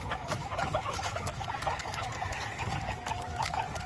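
Gamecocks in a rearing yard, with a long, drawn-out rooster call starting about halfway through, over light clicks and rustling.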